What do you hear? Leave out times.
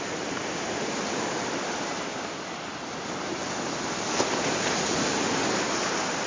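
Ocean surf.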